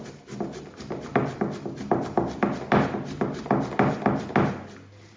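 Peeled zucchini being grated on a flat metal hand grater set in a plastic bowl: a steady run of rasping strokes, about two a second, that die away near the end.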